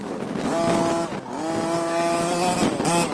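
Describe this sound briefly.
Losi MTXL 1/5-scale monster truck's OBR G340 SS gasoline two-stroke engine, just broken in, revving in repeated bursts as the truck is driven, the pitch rising and falling many times.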